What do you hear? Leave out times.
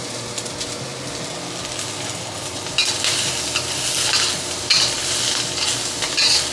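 Sliced shiitake mushrooms, carrots, garlic and green onions sizzling in hot oil in a carbon steel wok.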